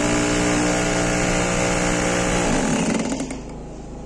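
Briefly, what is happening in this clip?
Electric demolition hammer with a flat chisel breaking up floor tiles and screed.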